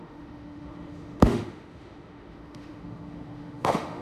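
Fireworks bursting: two loud bangs about two and a half seconds apart, each trailing off briefly.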